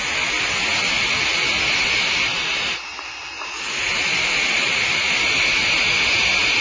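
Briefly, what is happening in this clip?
Barn owl nestlings hissing.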